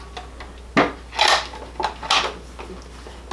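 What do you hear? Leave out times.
No4 Mk1 Lee Enfield rifle being picked up and handled: a scattered series of sharp clicks and knocks from its metal fittings and wooden stock.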